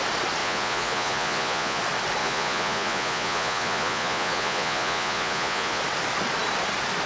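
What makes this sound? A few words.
stream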